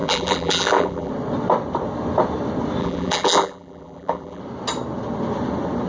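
Light clinks and knocks of small hard objects being picked up and set down on a tabletop: a quick cluster, a few scattered single taps, then another pair, over a steady background noise that drops away for about a second midway and slowly comes back.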